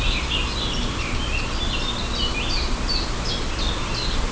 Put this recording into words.
The mellow spring wind playing with the leafes. Recorded in the early afternoon while walking at the Hoscheid Klangwanderweg - sentier sonore. Hoscheid, Wind in den Bäumen, Der sanfte Frühlingswind spielt mit den Blättern. Aufgenommen am frühen Nachmittag bei einem Spaziergang auf dem Klangwanderweg von Hoscheid. Hoscheid, vent dans les arbres, Le doux vent du printemps jouant avec les feuilles. Enregistré en début d’après-midi en promenade sur le Sentier Sonore de Hoscheid. Projekt - Klangraum Our - topographic field recordings, sound art objects and social ambiences